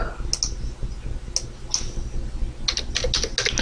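A few separate clicks, then a quick run of computer keyboard keystrokes near the end as a number is typed into a field.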